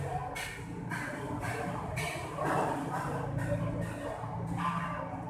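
Close-miked chewing and lip-smacking of a person eating noodles and rice by hand, with a short wet smack every half second or so.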